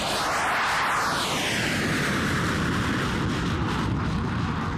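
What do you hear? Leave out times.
A fighter jet passing.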